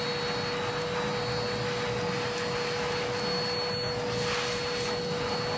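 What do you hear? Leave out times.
A steady machine drone with a constant whine throughout, from an electric motor running in the grooming room. Faint thin clicks of thinning shears snipping the hair around a dog's paw sound over it.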